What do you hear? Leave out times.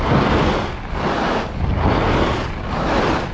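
Rossignol Hero slalom skis on packed-powder corduroy with wind rushing over the microphone.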